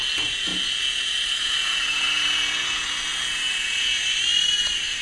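Small remote-control toy helicopter with stacked twin rotors hovering, its electric rotor motors giving a steady high whine. The pitch briefly rises and falls back about four and a half seconds in.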